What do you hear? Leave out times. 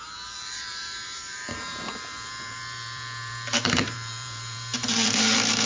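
Dremel rotary tool running with a steady high whine, grinding down the over-long rail ends of model railroad track.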